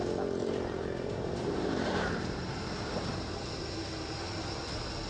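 Mountain bike coasting down a steep road: a steady rush of wind and tyre noise, with a brief swell about two seconds in.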